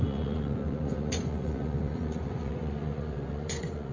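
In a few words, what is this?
construction site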